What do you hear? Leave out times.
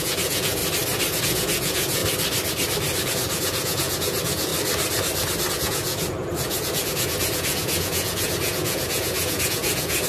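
Sandpaper rubbing over a cricket bat's willow blade.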